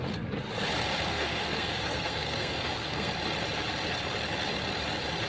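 Industrial sewing machine running fast, its needle stitching a freehand embroidery design through cloth. It gives a brief short run, then runs steadily from about a second in and stops near the end.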